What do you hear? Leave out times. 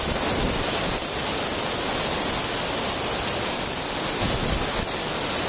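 Laser tube-cutting machine cutting a stainless steel tube.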